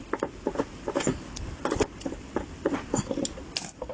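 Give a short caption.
Irregular small clicks and taps of a hand screwdriver working on the screws and metal frame of a flat-pack computer table.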